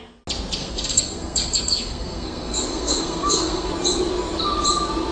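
Recorded birdsong played back as the performance opens: repeated short high chirps, two or three a second, cutting in abruptly just under half a second in over a low steady hum.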